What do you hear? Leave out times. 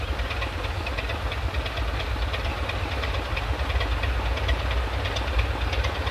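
Sulzer-engined British Rail diesel locomotive running.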